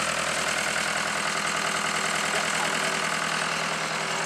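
Ford Transit van's diesel engine idling steadily.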